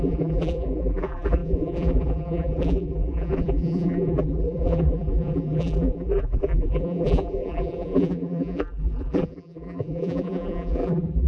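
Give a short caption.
Skateboard wheels rolling on a plywood ramp.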